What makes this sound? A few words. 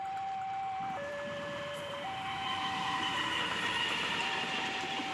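train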